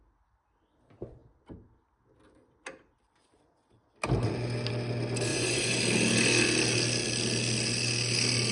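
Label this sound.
wood lathe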